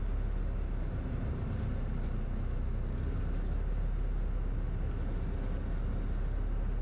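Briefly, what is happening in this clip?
Airport apron passenger bus running, a loud, steady, low engine drone heard from inside the coach.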